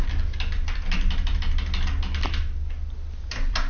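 Computer keyboard typing: a quick run of keystrokes that pauses about two-thirds of the way through, then a couple more keystrokes near the end.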